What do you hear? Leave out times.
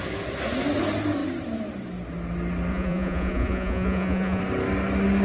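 Modified John Deere pulling tractor's engine running at full throttle while dragging the weight sled.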